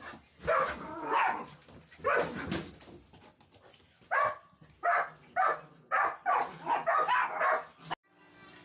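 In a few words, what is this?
dog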